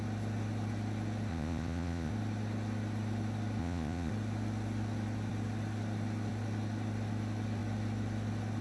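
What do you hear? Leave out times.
Electric dog-grooming clippers running steadily while the dog's head is trimmed, a constant low hum.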